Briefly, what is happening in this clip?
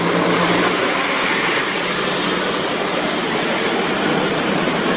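Alstom Coradia LINT 54 diesel multiple unit running past close by and pulling away.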